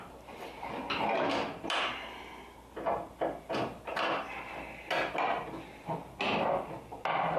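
Irregular clicks, knocks and scrapes of bolts and a carbon-fibre wing's uprights being worked against their mounts while hunting for the bolt holes.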